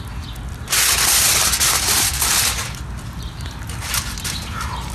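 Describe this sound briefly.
Two stretches of crackling, rustling noise.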